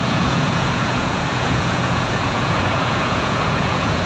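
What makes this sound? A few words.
surf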